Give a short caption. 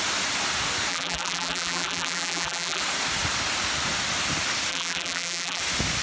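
Waterfall in several streams pouring down a rock face onto boulders, a steady, loud rush of water noise, with a few brief low bumps.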